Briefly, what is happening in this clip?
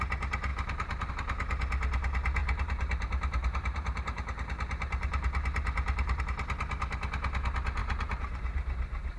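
Fishing boat's engine running steadily as the boat moves under way, a low even hum.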